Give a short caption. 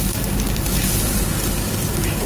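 Beef sizzling on a wire-mesh grill over charcoal, a steady frying hiss with a few sharp clicks and pops scattered through it.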